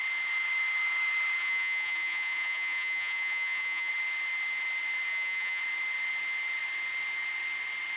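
Electric stand mixer running on high, its wire whisk beating thickened mayonnaise in a steel bowl: a steady, high-pitched motor whine.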